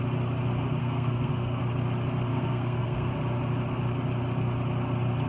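Steady low electrical hum with a faint hiss behind it, unchanging throughout: room background noise from something running.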